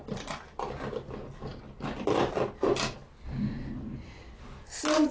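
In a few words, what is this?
object handling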